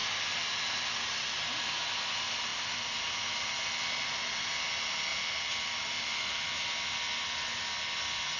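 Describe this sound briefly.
Hornby 14xx 00 gauge model tank locomotive running along the track, its electric motor whirring steadily with a thin high whine.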